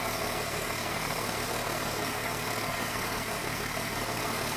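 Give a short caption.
An LMTV military truck's Caterpillar 3116 diesel engine idling steadily.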